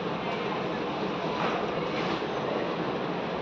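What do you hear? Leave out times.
Steady café background noise, a loud even rush of machinery with faint voices under it and a few light clicks.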